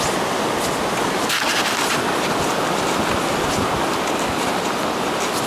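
Blizzard wind blowing steadily and buffeting the microphone, with a stronger gust about a second in.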